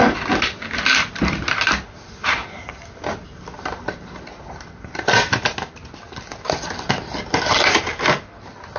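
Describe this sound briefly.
Hands handling and unpacking a car charger's box with a clear plastic window: crinkling plastic, taps and small clicks in several short bursts.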